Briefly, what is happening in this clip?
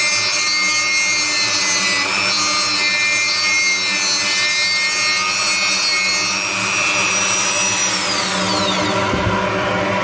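Dremel rotary tool grinding burnt fiberglass out of a printed circuit board: a high motor whine over a rasping grind, its pitch wavering as the bit is pressed into the board.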